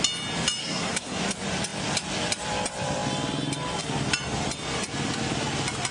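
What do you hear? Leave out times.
Metal spatula clacking and scraping on a flat steel griddle, chopping and mixing vegetables in quick irregular strikes, over a steady low street rumble.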